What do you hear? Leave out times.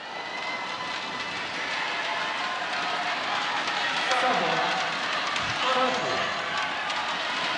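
Indoor badminton arena crowd.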